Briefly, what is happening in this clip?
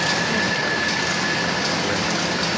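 Labelman PW-260R label printing press running, a steady mechanical din of turning rollers and drives with a constant high-pitched whine over it.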